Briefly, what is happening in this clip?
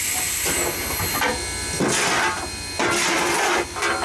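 Steam locomotive cab noise on Southern Railway 2-8-0 No. 630.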